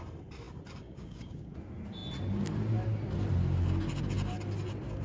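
Broad-tip marker scraping across paper in colouring strokes, over a low rumble that grows louder about halfway through.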